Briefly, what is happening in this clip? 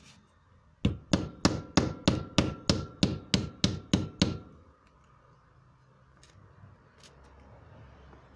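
Hammer blows through a wooden block onto a Suzuki Jimny's viscous fan coupling, knocking to break the seal on the coupling's cover.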